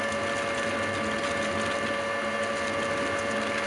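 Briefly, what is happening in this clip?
Hwacheon VT 4500 CNC vertical turning center cutting a large metal ring under a coolant jet. It makes a steady machining whine of several tones over a hiss.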